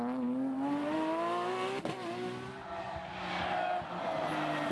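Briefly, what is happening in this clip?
Porsche 911 GT3 rally cars' flat-six engines at full throttle on a rally stage, one car after another, the engine note climbing through the revs and dropping again and again as the cars shift gear and brake into corners.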